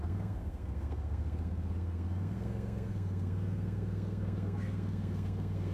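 A motor vehicle's engine running steadily while under way, with a brief rise in pitch about two and a half seconds in.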